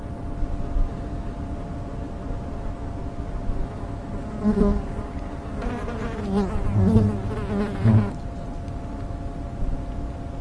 neoscenes: flies on a dead rattlesnake